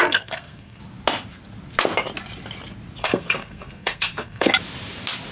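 Kindling being split with a blade on a wooden chopping block: about a dozen sharp wooden chops and cracks at uneven intervals, several in quick pairs or threes, the last a little after four and a half seconds in.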